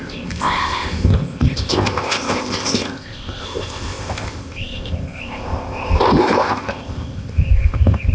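Hooked fish being played beside an aluminium fishing boat: scattered water splashes and handling noises, the loudest a short splash about six seconds in, over a low steady hum.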